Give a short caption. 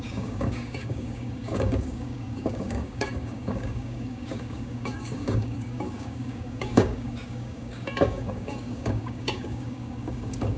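Wooden spatula stirring and scraping sliced peppers and onions frying in an aluminium pot, over a steady low sizzle.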